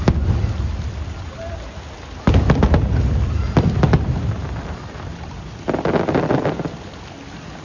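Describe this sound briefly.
Aerial fireworks bursting overhead.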